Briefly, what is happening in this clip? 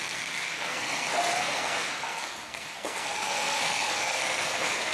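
Airsoft guns firing during a game in a large indoor arena: a steady noisy clatter of rapid fire and hits, with faint voices and a few sharp clicks.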